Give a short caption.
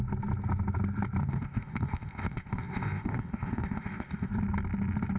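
DN iceboat sailing at speed: its runners rumble and scrape steadily over the ice, with a constant low hum through the wooden hull and many small ticks from the ice surface.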